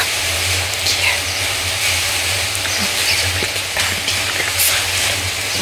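A woman's voice speaking softly, close to a whisper and too indistinct for words, over a steady low hum.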